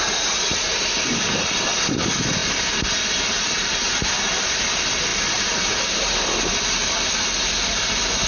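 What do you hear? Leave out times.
Narrow-gauge steam locomotive hissing steadily while standing.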